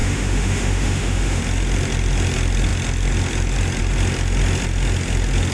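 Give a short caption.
Small motor driving a miniature model wheat thresher, running steadily with a fast, even low hum.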